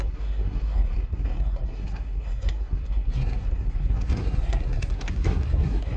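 Pickup truck driving slowly over a rough dirt trail, heard from inside the cab: a steady low rumble of engine and tyres, with scattered knocks and rattles as it goes over bumps.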